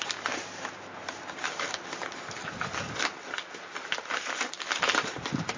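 White padded paper mailer being torn open and handled, with irregular crinkling and crackling of paper throughout.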